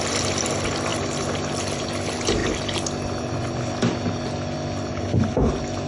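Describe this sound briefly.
Water poured from a plastic jug into a pot of chicken and taro masala, adding liquid for the gravy.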